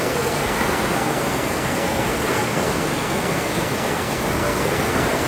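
Steady rushing hiss of an aquarium exhibit's waterfall splashing into the tank.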